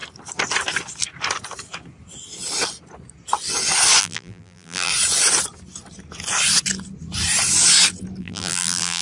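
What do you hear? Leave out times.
A sharp sword blade, forged from bearing steel, slicing through sheets of printer paper over and over.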